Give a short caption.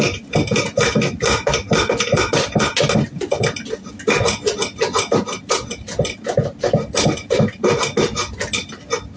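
Old Victorian beater working cooked apple pulp through a wire-mesh sieve: rapid, uneven tapping and clicking as it strikes and rubs the mesh.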